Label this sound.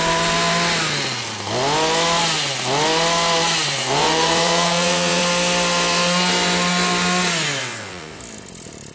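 brush cutter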